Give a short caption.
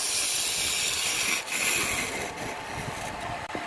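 Gouge cutting a spinning wooden bowl blank on a homemade wood lathe: a loud, steady scraping of shavings being peeled off, over the running lathe.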